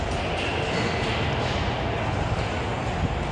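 Steady background din of a busy pinball arcade hall, the sounds of many machines and people blending into one even noise.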